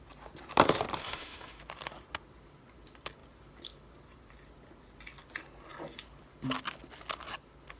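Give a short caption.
Close-up eating of McDonald's french fries: faint chewing and mouth clicks.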